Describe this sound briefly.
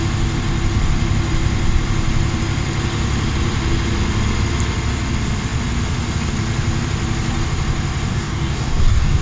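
Volvo B10BLE bus's six-cylinder diesel engine and road noise heard from inside the saloon while the bus is driving, steady throughout.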